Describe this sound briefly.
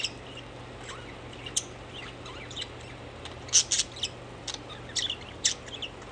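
Pet budgerigars giving short, high chirps and tweets at irregular intervals.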